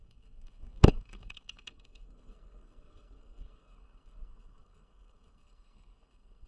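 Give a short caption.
Handling noises on a plastic fishing kayak as a small tautog is landed and unhooked with pliers: scattered light clicks and rustles over steady wind and water noise.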